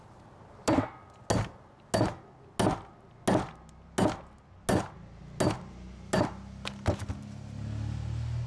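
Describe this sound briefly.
Hammer tapping a new U-joint's bearing cup into the axle shaft yoke, seating it so the keeper groove lines up. A few light taps come first.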